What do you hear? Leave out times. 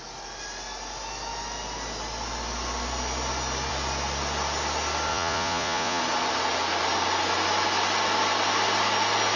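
Treadmill DC drive motor spinning up under a potentiometer speed control.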